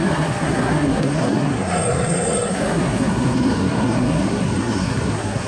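Steady low rumble and hiss of a running motor vehicle engine, unchanging throughout.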